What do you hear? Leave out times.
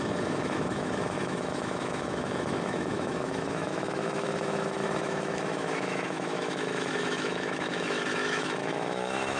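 Paramotor engine and propeller running steadily at high power.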